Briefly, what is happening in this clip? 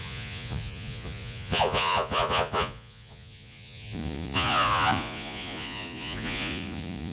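Pneumatic screwdriver driving hinge screws into plywood in repeated short bursts, its whine rising and falling with each screw, over a steady hiss of air.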